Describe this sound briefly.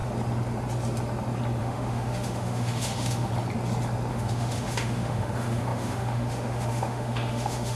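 Steady low hum with scattered light clicks and taps as sliced onion is laid into a stainless steel pan of fish and broth.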